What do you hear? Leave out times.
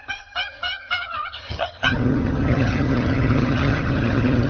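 A young man laughing uncontrollably in quick, high, gasping bursts.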